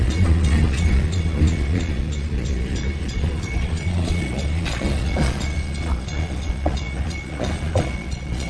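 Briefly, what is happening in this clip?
Southwest Pennsylvania Railroad freight train rolling through a grade crossing.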